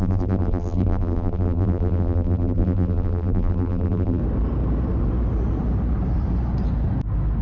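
Loud, steady rumble of road and wind noise inside a moving car, heaviest in the low end, with a brief dip near the end.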